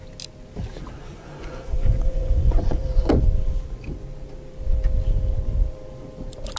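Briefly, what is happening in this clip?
Light clicks and knocks of fishing tackle being handled on a boat: a conventional reel and gear on the deck. They come in two clusters, over a low rumble.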